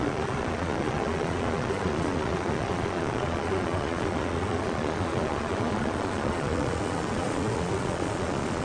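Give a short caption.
Fast mountain river rushing over rocks.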